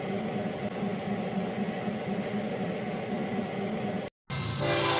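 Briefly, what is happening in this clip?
Diesel locomotives running with a steady, even drone.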